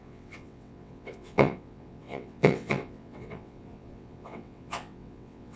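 A small magnetic phone mount and its metal plate handled and set down on a tabletop: a scattering of sharp clicks and taps, the loudest a little under one and a half seconds in and a close pair about two and a half seconds in.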